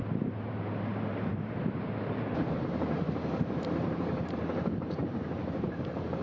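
Wind rushing and buffeting the microphone over a low, steady hum, with a few faint crackles about three and a half seconds in.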